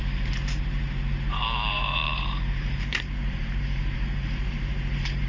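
Steady low electrical hum, with a brief warbling tone for about a second near one and a half seconds in and a single sharp click about two and a half seconds in.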